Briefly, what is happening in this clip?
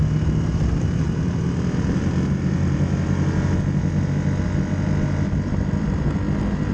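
Motorcycle engine running under way.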